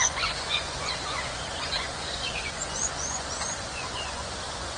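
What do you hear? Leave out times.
Wild birds calling in the bush.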